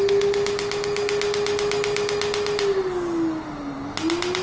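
Asclepion MCL31 Dermablate Er:YAG laser firing fractional pulses into facial skin: a rapid, even train of sharp pops, about eight a second, each the pang of tissue water evaporating under the pulse. The pulses stop about three seconds in, then a short burst of a few more comes near the end. A steady whine runs underneath and dips in pitch during the pause.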